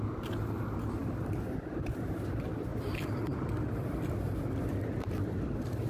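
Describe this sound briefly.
Dust-storm wind buffeting the microphone with a steady low rumble. Late on, a car's engine and tyre noise swells as it drives closer.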